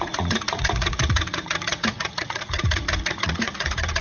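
Wire whisk beating eggs in a glass bowl: a fast, steady run of light clinks and taps of the whisk against the glass.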